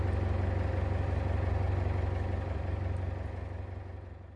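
Fishing boat engine running steadily with a deep drone, fading out near the end.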